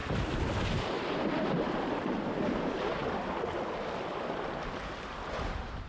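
River rapids rushing and splashing against the sides of an open canoe running whitewater, with wind buffeting the microphone. The rush eases slightly near the end.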